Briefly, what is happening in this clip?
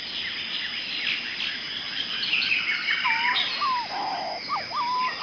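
Forest ambience of many birds chirping and calling over a steady high whine.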